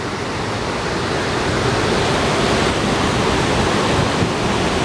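Floodwater rushing over a shallow, stony riverbed, a loud, steady rush of white water.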